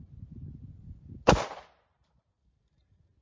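A single 9mm pistol shot from a Taurus GX4 with a 3.1-inch barrel, firing a 115-grain standard-pressure hollow point: one sharp report a little under one and a half seconds in, with a short echo dying away. A faint low rumble runs before it.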